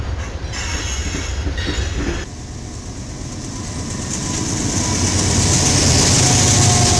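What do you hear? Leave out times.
An Amtrak passenger train passes with a steady low rumble.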